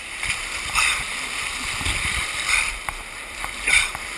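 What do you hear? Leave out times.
Whitewater rapids rushing and splashing close up.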